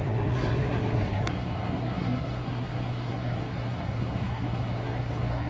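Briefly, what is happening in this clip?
Scania OmniCity single-deck bus heard from inside the passenger cabin on the move: a steady diesel engine drone with road noise.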